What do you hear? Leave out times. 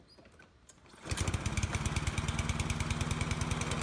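A few light clicks and knocks.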